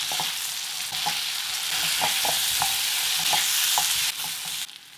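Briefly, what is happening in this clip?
Oil and a spice sauce sizzling in a hot wok while a spatula stirs and scrapes it, giving short clicks over a dense hiss.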